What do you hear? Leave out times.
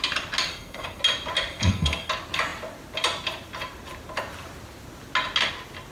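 Lug nuts being spun on by hand onto the wheel studs of a 2008 Dodge Ram: light, irregular metallic clicks and ticks as the nuts turn on the threads and seat against the wheel.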